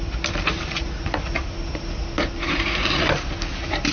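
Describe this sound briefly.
Crumpled kraft packing paper rustling and crinkling as cardboard boxes are unpacked, with scattered sharp clicks and taps from the cardboard flaps and the contents being handled.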